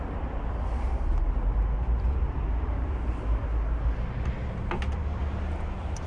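Steady low rumble with a short click about five seconds in as the G63's rear side door is unlatched and opened.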